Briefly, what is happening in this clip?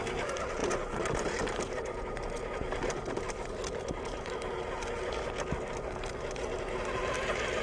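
WPL D12 RC truck's small brushed electric motor and gearbox whirring as it drives.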